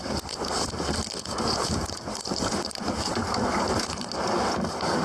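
Wind buffeting the camera's microphone, with rustling and sharp knocks from the camera being handled. The sound cuts off abruptly near the end.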